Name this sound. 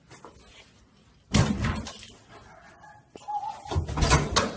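door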